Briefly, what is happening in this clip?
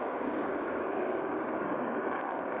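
MiG-29 fighter in display flight overhead: loud, steady jet noise from its twin RD-33 turbofan engines.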